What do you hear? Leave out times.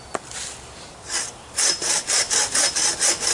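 Hand saw cutting through a fallen birch trunk with quick, even back-and-forth strokes.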